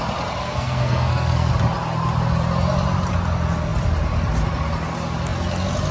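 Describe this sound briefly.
A motor running steadily.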